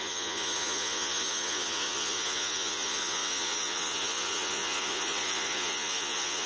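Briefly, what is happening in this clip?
Mosquito XET helicopter's turbine engine running steadily on the ground, a continuous rushing whine with several high, steady tones.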